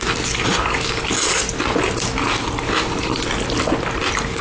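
A person biting into a double cheeseburger and chewing it close to the microphone: scattered small wet clicks and crunches, loudest about one and a half seconds in.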